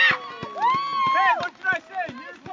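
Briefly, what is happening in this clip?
Spectators cheering and shouting right after a goal in a youth soccer game.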